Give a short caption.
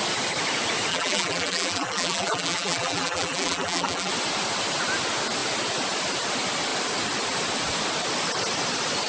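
Waterfall pouring into a pool: a steady, full rush of falling water.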